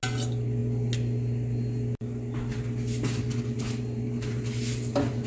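A steady low electrical hum, with a few light taps and scrapes of a serving spoon against a steel karahi. The sharpest tap comes near the end. The sound drops out briefly twice.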